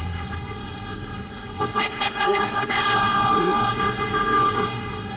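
A vehicle horn from the passing tractor and lorry procession sounds a quick run of short toots about one and a half seconds in, then one long blast of about two seconds. Before the horn, the low running of a passing engine is heard.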